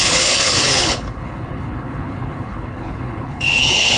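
Electric drill on its lowest speed running a 3/64-inch bit through a soft brass gas-stove orifice. The motor whine drops in pitch and dies away about a second in, then spins back up to a steady whine near the end.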